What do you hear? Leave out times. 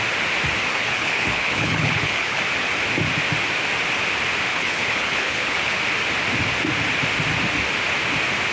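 Steady background hiss, strongest in a mid-high band.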